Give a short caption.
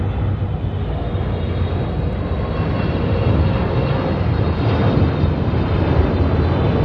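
Twin-engine jet airliner passing low overhead.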